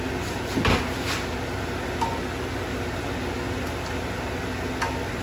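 Kitchen utensils clattering in a drawer, with one sharp clack about half a second in, then a few light taps of a utensil stirring shrimp in a skillet, over a steady low hum.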